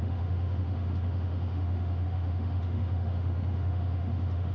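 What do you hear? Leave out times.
Kenmore 80 Series direct-drive top-loading washing machine spinning, motor and tub making a steady low hum.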